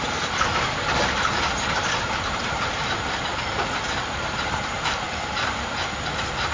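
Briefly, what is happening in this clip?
Resort tram running steadily over a paved stone path: its engine runs and the carriage rattles, with many small clicks and knocks throughout.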